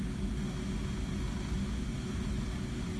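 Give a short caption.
Cabin noise of a Boeing 757-200 taxiing: a steady low engine rumble with a constant drone.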